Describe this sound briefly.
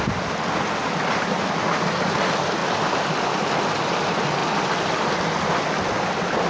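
Small woodland brook rushing and splashing over mossy rocks: a steady rush of running water.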